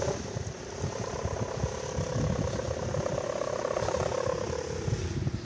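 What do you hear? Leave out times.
Kite hummer (sendaren) on a large flying kite droning in the wind.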